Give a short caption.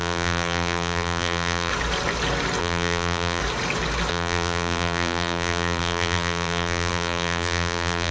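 Chicken breast pieces frying in shallow oil in a nonstick pan, sizzling steadily.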